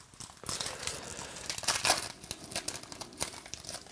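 A Topps Gold Label foil card pack is torn open and crinkled by hand: a string of soft crackles and rustles, loudest about two seconds in.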